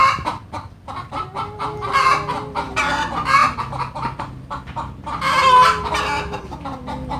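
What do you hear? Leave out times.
Two cats yowling at each other in a fight standoff: drawn-out, wavering wails that rise and fall in pitch like a crying baby.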